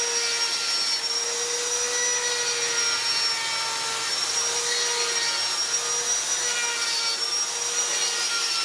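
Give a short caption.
Hand-held electric grinder running steadily at high speed on carved wood: a constant high whine with a gritty hiss.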